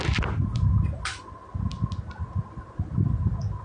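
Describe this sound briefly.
Irregular low rumbling and soft knocks of a hand-held phone microphone being handled.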